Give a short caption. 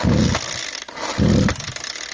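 Kioritz (Echo 240) backpack brush cutter's small two-stroke engine being pull-started with its recoil starter.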